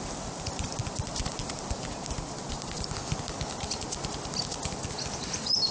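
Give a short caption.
Soft, irregular tapping clicks.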